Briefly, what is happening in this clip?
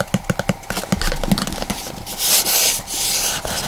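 Fingertips and nails scratching and tapping on the textured cardboard of a product box: a quiet, irregular run of quick scrapes and light taps.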